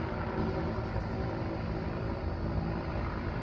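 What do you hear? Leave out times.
The MetLife blimp's propeller engines running overhead: a steady hum with several pitched tones that slowly fades as the airship draws away.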